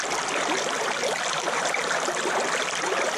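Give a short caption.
Shallow stream water rippling and splashing over and between rocks close to the microphone: a steady, even rush with fine flickering detail and no let-up.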